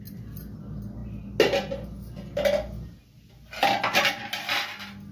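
Metal lid and spatula clanking and scraping on a steel kadhai as cooking saag is uncovered and stirred, with loud clatters about one and a half, two and a half and four seconds in. The saag has burnt onto the bottom of the pan.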